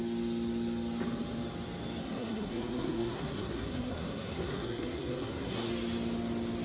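Hydraulic scrap metal baler's power unit running: electric motors and hydraulic pumps giving a steady hum with two steady tones, which break off briefly about a second in and come back a couple of seconds later.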